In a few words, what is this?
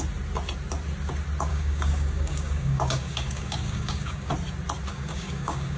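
spoon and bowl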